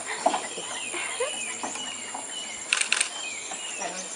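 Tropical forest ambience: birds chirping and whistling over a steady high-pitched insect drone, with a short burst of three loud rasping pulses about three seconds in.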